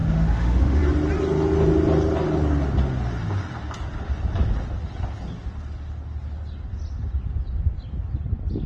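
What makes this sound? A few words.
diesel truck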